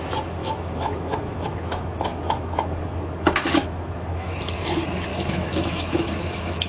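Water running from a kitchen tap into a stainless steel sink and splashing over a soaked sea cucumber as hands rub it clean of its lime powder. The water comes on about four seconds in. Before that there are light handling clicks and one short knock.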